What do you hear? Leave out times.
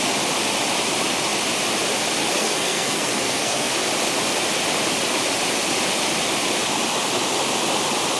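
Waterfall cascading over stepped rock ledges: a steady, full rush of falling and tumbling water.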